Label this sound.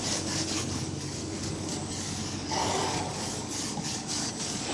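workshop noise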